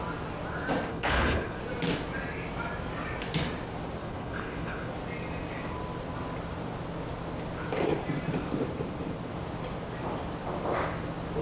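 Plastic clicks and knocks as a battery-powered bait aerator pump is handled and its battery is turned to make contact, the sharpest knock about a second in, over a faint steady low hum. The pump will not start reliably because of a weak connection at its battery terminals.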